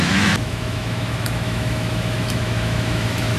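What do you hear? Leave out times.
Several motocross bikes racing on the track, their engines revving up and down over one another.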